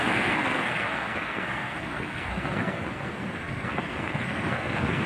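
Sea surf breaking and washing up over a stony, pebbly shore: a steady rush of waves that eases off through the middle and swells again near the end.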